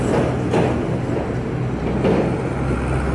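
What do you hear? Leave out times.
Road traffic.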